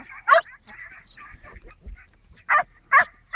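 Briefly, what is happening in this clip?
Several dogs barking.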